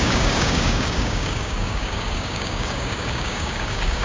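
Wind blowing through trees, rustling dry autumn leaves in a steady hiss that eases a little about half a second in.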